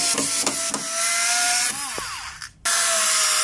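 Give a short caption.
Small cordless electric screwdriver driving screws into a wall, its motor whining in separate runs.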